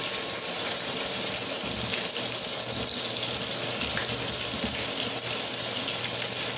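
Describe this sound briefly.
Flour-coated chicken pieces shallow-frying in oil in a frying pan: a steady sizzle, with a few faint clicks here and there.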